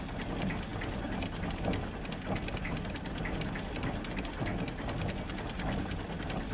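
Massey Ferguson 35 tractor's diesel engine at low idle, driving a rotavator through the PTO shaft, with a steady, rapid mechanical clatter from the driveline. The PTO shaft is turning at about 140 rpm.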